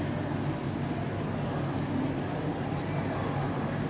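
Food court background noise: a steady low hum with a faint murmur of surroundings and a couple of light clicks about two and three seconds in.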